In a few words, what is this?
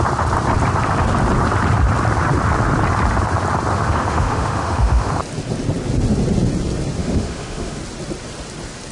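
rumble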